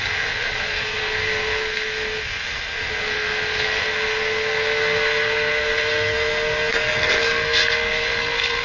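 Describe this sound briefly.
Triumph Herald 1200's four-cylinder engine running as the car drives, over steady road and wind noise.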